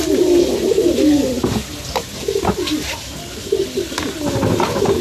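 Domestic pigeons cooing, one low wavering coo after another, with a few sharp clicks about one and a half to two and a half seconds in.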